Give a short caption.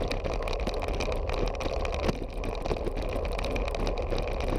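Bicycle ride heard through a camera mounted on the bike: steady rumble of the tyres and frame vibration on the concrete path, with wind on the microphone. Many small knocks and rattles come from bumps in the surface.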